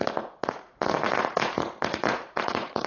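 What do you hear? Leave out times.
A heap of paper toy-gun roll caps burning, the caps going off in a chain of sharp pops.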